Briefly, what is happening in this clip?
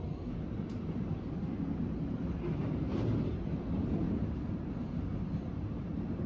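Steady rumble of a PATH PA5 subway car running at speed, heard from inside the car: wheels on rail and running gear.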